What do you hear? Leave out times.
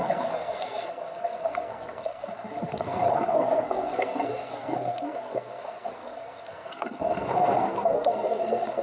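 Scuba regulator breathing heard underwater.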